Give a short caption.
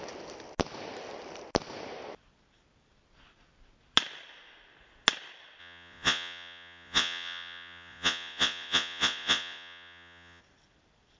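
Semi-automatic 5.45x39mm AK-74-pattern rifle (Arsenal SLR-104FR) being fired.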